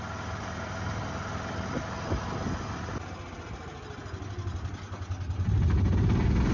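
Shuttle golf cart driving along a road, its motor and tyres giving a steady low hum that gets louder about five and a half seconds in.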